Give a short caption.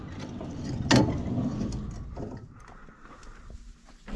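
Machinery clattering and rattling.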